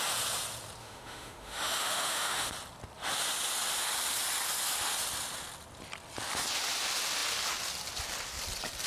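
Dry fallen leaves rustling and crunching as a small dog leaps and burrows through a leaf pile, in repeated loud bursts with brief pauses between them.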